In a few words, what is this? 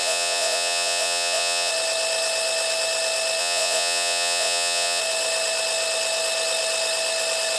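suction pump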